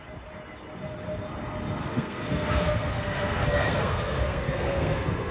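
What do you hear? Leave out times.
British Airways Airbus A320neo jet airliner flying low overhead on landing approach.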